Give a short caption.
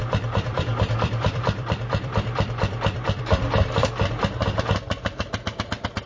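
Lanz Bulldog tractor's single-cylinder hot-bulb two-stroke engine running under load with a rapid, even thump as it pulls a field implement.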